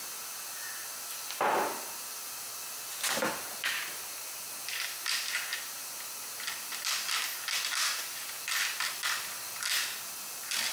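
Scattered sharp metal clicks and knocks as a big washer and nut are handled and started by hand onto a mounting bolt inside a plastic kayak hull, with a duller thump about two seconds in.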